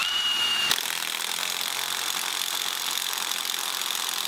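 Cordless impact tool turning a socket on a cylinder head bolt of a Subaru EJ255 engine, backing the bolt out. It opens with a short rising motor whine, then from about a second in runs steadily under load with a harsh continuous rattle.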